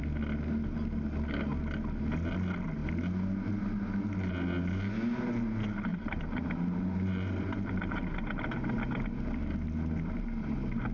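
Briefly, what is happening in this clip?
Side-by-side UTV engine running under load on a rough off-road trail, its note rising and falling with the throttle, with scattered knocks and clatter.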